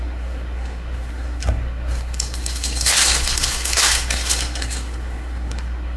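Foil trading-card pack wrapper torn open and crumpled by hand: a light knock, then loud crinkling about three seconds in with a second peak a second later, fading out by about five seconds.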